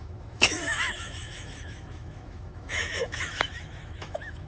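A woman chuckling softly, with a couple of sharp light clicks.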